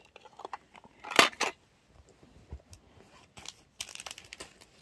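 Rustling and crinkling of something being handled, with two loud, sharp crackles about one and a half seconds in, scattered small clicks, and more rustling near the end.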